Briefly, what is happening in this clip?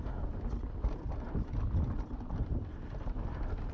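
Wind rushing over the microphone, with the rumble of tyres on a dirt trail and the steady rattle and knocks of a YT Decoy e-mountain bike descending fast over rough ground.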